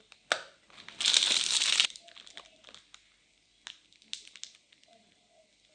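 Plastic piping bag crinkling as it is gripped and squeezed to pipe chocolate whipped cream, loudest for about a second near the start, followed by a few fainter rustles and clicks.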